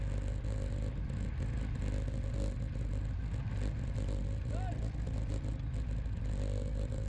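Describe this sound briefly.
Wind buffeting a bike-mounted action camera's microphone at sprint speed on a racing bike: a loud, steady rumble.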